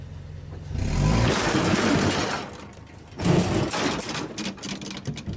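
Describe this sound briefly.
Lawn tractor rolling down a board ramp off a pickup's tailgate onto gravel.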